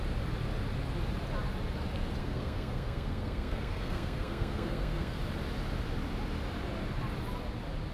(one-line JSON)
{"title": "Luchuan E. St., Central Dist., Taichung City - Sitting in the square", "date": "2016-09-06 17:37:00", "description": "Sitting in the square, Traffic Sound", "latitude": "24.14", "longitude": "120.68", "altitude": "95", "timezone": "Asia/Taipei"}